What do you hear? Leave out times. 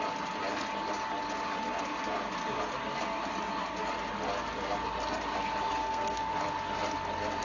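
Belt-driven industrial screw oil press running steadily under load, its geared drive and pressing screw giving a constant mechanical clatter with a steady tone.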